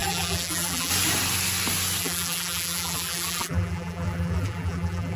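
Green peas and spice masala sizzling in hot oil in a steel kadai, with a few light clicks of the stirring spoon. About three and a half seconds in, the sizzle cuts off abruptly and a quieter simmer of the liquid curry follows.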